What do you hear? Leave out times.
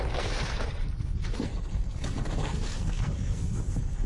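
Water splashing and sloshing close to the microphone, with wind buffeting it, as a hooked smallmouth bass thrashes at the surface.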